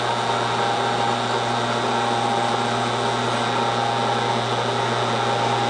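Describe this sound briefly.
Drill press motor running steadily.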